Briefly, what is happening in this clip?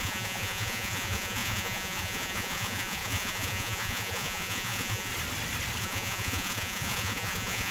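Garden rock waterfall fountain: water spilling over a stone ledge into a small pool, a constant splashing rush.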